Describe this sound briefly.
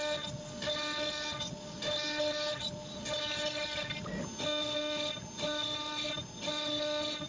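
CNC router running a cut through a wooden board.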